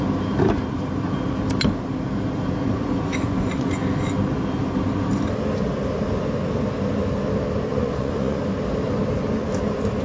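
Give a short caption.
A garage heater running with a steady hum, which the owner calls loud enough to ruin the audio.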